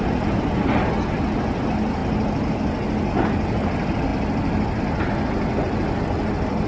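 A steady low engine drone with a constant hum and no change in level.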